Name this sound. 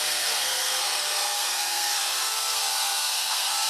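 power tool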